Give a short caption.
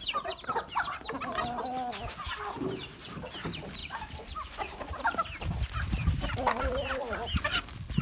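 A flock of aseel chickens clucking and calling while being fed grain, with many short, quick high calls throughout.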